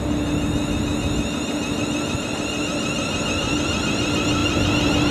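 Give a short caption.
Train approaching on the line: a steady hum with a high whine, growing slowly louder.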